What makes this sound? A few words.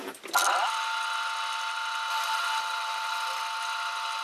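lathe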